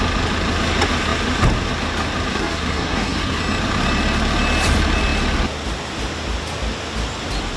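Avia A31 fire truck's diesel engine idling, with the cab door slamming shut about one and a half seconds in. After about five and a half seconds the engine sound gives way to the steady rush of a flooded river.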